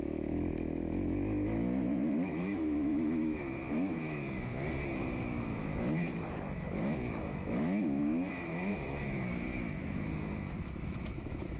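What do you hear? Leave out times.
Motocross dirt bike engine revving hard and falling back again and again as the rider accelerates out of corners, shifts up and rolls off for the next turn, heard from on the bike.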